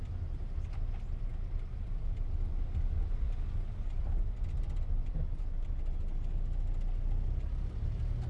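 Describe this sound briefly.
A 1984 Daihatsu Hijet 1000 van heard from inside its cab while driving slowly, its engine and road noise making a steady low rumble.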